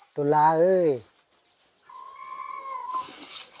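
A high, drawn-out animal call of about a second that dips at its end, followed by a short hissing rustle.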